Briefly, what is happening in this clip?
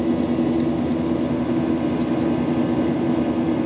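Steady cabin noise of a jet airliner in its climb after takeoff, heard inside the cabin: the even drone of the underwing jet engines mixed with the rush of air, with a strong low hum that does not change.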